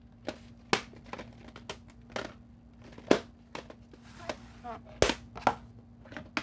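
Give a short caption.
A plastic VHS cassette and its case being handled and set down on a tile floor: an irregular run of sharp clicks, taps and knocks, over a faint steady low hum.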